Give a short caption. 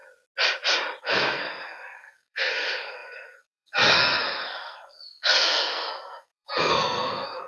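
A woman taking deep, heavy breaths, in and out, about ten in a row with short pauses, a couple of them quick and close together. It is deliberate deep breathing to calm herself out of emotional distress.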